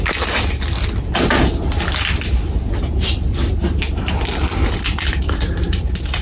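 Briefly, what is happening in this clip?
Small plastic and foil first-aid packets rustling and crinkling as they are pulled out of a tightly packed kit and handled, in faint, irregular crackles.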